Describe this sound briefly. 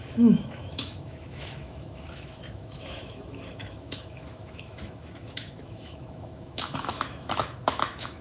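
Close-up chewing and wet mouth clicks from someone eating a lettuce-wrapped burger.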